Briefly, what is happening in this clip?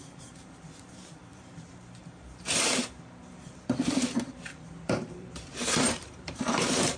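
A plastic scoop scraping and shoveling potting mix out of a plastic tub and pouring it into a terracotta pot in several short gritty pours, with a few sharp knocks of the scoop and pot against hard surfaces.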